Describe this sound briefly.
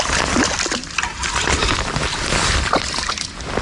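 River water sloshing and trickling at the bank, with many small crackles and clicks throughout.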